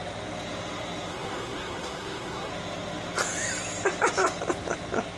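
Steady hum of room noise, then a little under three and a half seconds in, a run of short laughs, about four a second.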